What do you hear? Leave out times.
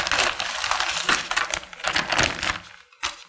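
Plastic zip-lock bag crinkling as it is opened and emptied, with small tools and packets clicking onto a wooden tabletop. A brief pause.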